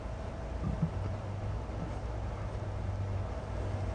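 Steady low hum with a faint thin tone above it and light hiss: room background noise.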